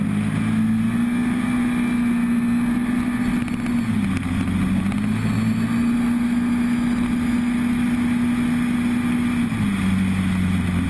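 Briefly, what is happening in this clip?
2013 Can-Am Maverick side-by-side's V-twin engine running at steady high revs while driving. Its pitch drops as the throttle eases off.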